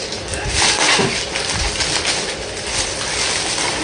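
Paper gift wrapping and plastic bags rustling and crinkling as they are handled, with a sharp snap about a second in.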